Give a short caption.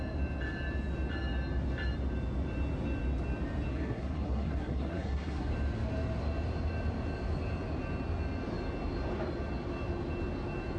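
BNSF EMD GP60M diesel locomotives running past a grade crossing, with a steady engine rumble.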